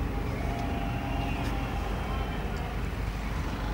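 Steady low background rumble, with faint distant voices.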